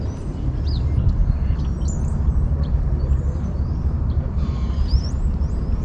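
Small birds chirping, many short high calls scattered throughout, over a steady low rumble.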